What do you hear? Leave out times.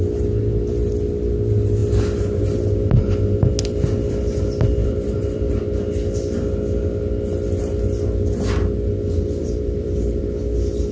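Steady electrical or mechanical hum of several held tones over a low rumble, with a few sharp clicks or knocks.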